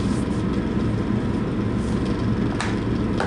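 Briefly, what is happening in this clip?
A steady low hum and rumble, with a few faint clicks scattered through it.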